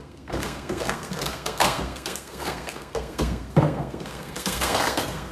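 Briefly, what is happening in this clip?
A cardboard delivery box and the grocery packaging in it being handled: loud rustling, scraping and knocks of cardboard flaps and bagged groceries.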